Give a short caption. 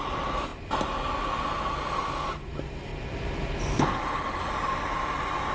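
Handheld gas torch flame burning with a steady roaring hiss while heating a copper pipe fitting for sweat-soldering.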